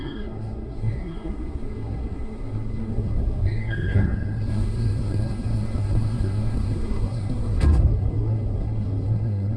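Two-note door chime of an SAT721 series electric train, sounding a few times over the steady hum of the car, with a single sharp thump about seven and a half seconds in.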